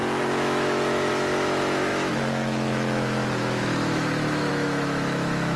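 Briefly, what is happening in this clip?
Race car's all-forged roller small-block Chevrolet V8, heard loud from inside the cockpit, pulling hard.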